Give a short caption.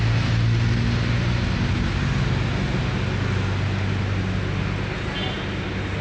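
Traffic noise.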